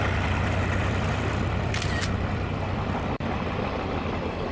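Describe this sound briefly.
Freight train passing along the tracks.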